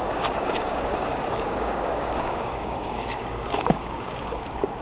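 Steady outdoor rushing noise with a sharp click right at the start and a few faint clicks and taps in the last two seconds.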